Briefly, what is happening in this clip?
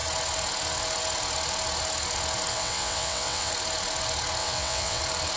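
Hydraulic press pump and motor running steadily while the ram crushes tin cans.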